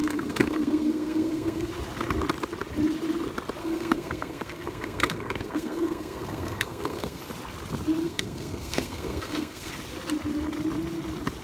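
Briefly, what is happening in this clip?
Dualtron Ultra electric scooter's motors whining, the pitch wavering and cutting in and out as speed and throttle change, with sharp knocks and rattles as it rides over rough dirt trail.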